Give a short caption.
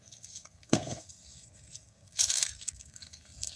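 Dry palm fronds and leaf litter crunching and crackling.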